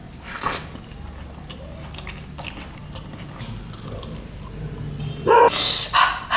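Close-up eating sounds: soft chewing and mouth clicks of someone eating Indian food by hand. About five and a half seconds in, a sudden loud gasp comes, followed by quick sharp breaths, a reaction to a very bitter mouthful.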